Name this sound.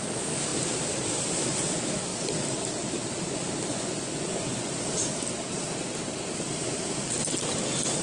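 dog tags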